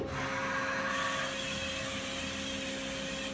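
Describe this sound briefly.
Powered-up Hwacheon Hi-Eco 31A CNC turning center humming steadily at idle, its spindle and chuck at rest.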